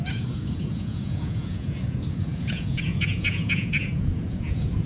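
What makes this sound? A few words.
birds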